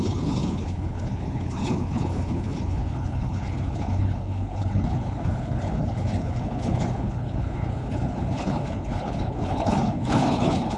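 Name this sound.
backhoe loader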